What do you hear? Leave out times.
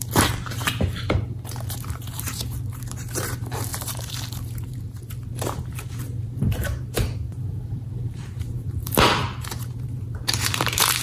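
Crinkling and tearing of plastic packaging as slime and clay containers are handled and opened.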